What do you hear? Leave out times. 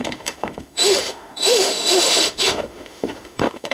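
Cordless drill-driver whining in three short bursts as it drives the screws of a plastic air filter housing on a lawnmower engine.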